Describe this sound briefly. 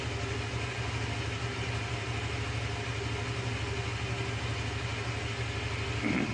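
Honda Click 125 scooter's single-cylinder four-stroke engine idling steadily.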